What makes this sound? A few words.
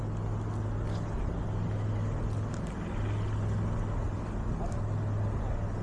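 engine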